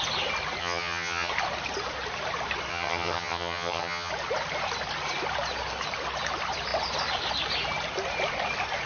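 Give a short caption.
Steady babble of trickling water, like a small stream, with a few faint high chirps.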